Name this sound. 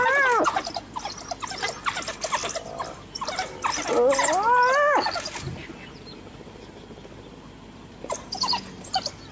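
hyena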